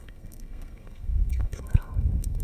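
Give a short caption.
Wet mouth sounds made right against a microphone: many scattered spit clicks and smacks of the tongue and lips.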